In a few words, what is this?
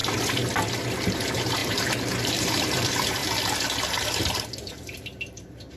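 water tap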